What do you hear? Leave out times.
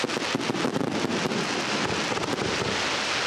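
Fireworks display in a continuous barrage: many launches and bursts overlapping with dense crackling, with no pause anywhere.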